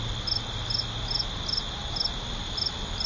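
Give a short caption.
Insect chorus: a steady high-pitched trill over a lower steady trill.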